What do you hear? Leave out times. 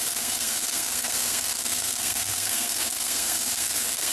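Diced onions, tomatoes and habanero pepper sizzling steadily as they fry in a little cooking oil in a frying pan.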